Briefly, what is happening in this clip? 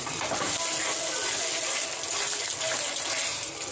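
Thick onion-tomato masala with curd sizzling steadily in a non-stick frying pan while a spatula stirs it, scraping and tapping against the pan at irregular moments.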